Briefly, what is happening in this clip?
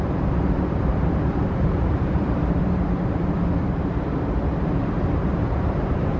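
Steady low rumble of engine machinery with a faint continuous hum, heard as harbour background noise.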